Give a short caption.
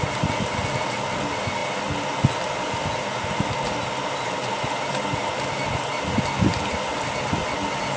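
FDM 3D printer running a print: a steady whir from its fans.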